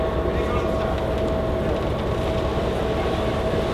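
Steady low rumble and an even hum on the car deck of a docked ferry, with no sudden sounds.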